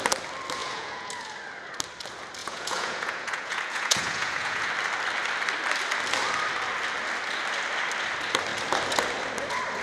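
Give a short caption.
Kendo sparring: bamboo shinai clacking and sharp knocks from the bout, scattered irregularly, with the fencers' short kiai shouts a few times. Both come over a steady background of hall noise.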